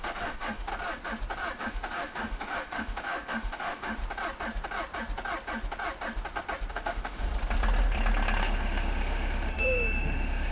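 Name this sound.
van engine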